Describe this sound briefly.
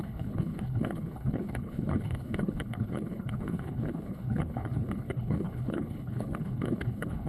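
Wind buffeting and road rumble on the microphone of a camera mounted on a mountain bike rolling over rough wet asphalt. It is a steady, loud noise with frequent small rattles and clicks.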